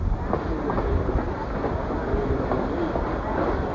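Steady rumble and clatter of a passenger train car rolling along the track, heard from on board, with sharp clicks of the wheels over the rail joints.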